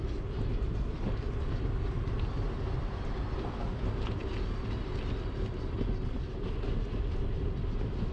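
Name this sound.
bicycle ride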